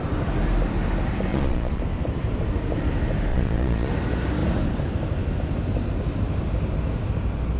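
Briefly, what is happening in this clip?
Honda MSX 125 being ridden, its 125cc single-cylinder engine running under a steady low rumble of road noise.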